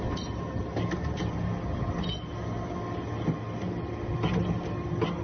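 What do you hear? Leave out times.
Hydraulic metal-chip briquetting press running: the steady hum of its hydraulic pump motor, with constant tones.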